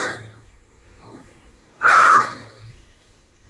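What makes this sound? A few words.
breathing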